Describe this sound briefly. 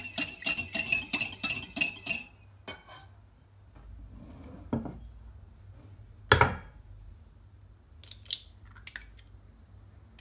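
Metal wire whisk beating a liquid in a glass bowl.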